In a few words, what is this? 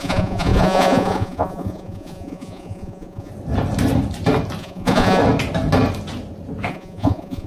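spoon stirring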